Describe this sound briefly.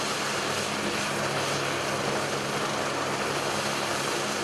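Eurocopter BK 117 twin-turbine helicopter running on the ground, its main and tail rotors turning: a loud, steady turbine and rotor sound with a low, even hum underneath. The engines have just been started and the external power cut off.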